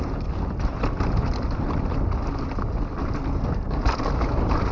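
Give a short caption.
Pivot Mach 6 full-suspension mountain bike descending a rough dirt trail at speed: tyres rushing over the dirt, wind buffeting the microphone, and a few sharp knocks and rattles from the bike hitting bumps.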